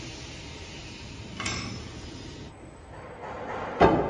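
Steel line-boring bar and its bearing assembly clinking and knocking against the steel lug bores as they are slid into place: a light metal clink about one and a half seconds in, and a heavier ringing clank near the end.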